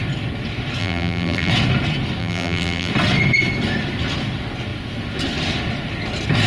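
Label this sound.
freight train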